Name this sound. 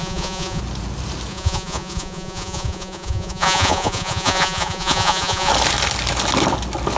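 plastic bag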